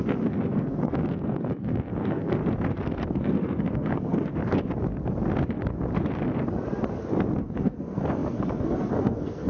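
Wind buffeting the microphone: a loud, steady rumble that gusts throughout.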